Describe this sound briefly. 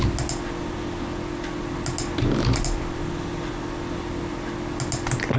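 Computer keyboard keys and mouse buttons clicking at an irregular pace, single clicks and short runs, over a steady hum.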